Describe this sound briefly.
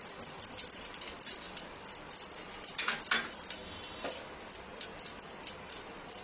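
Ghee heating in the base of an aluminium pressure cooker, sizzling with a steady stream of fine crackles.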